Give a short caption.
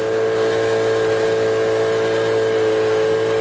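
Dinghy outboard motor running steadily at one speed under way, with a steady whine over the engine note.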